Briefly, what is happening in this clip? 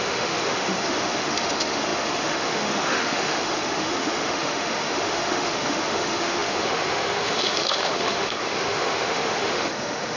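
Steady rushing noise of water.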